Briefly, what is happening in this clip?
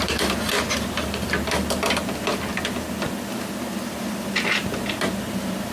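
Irregular clicks, taps and light knocks of metal and plastic as a hard drive is handled and fitted into a desktop PC's metal drive cage.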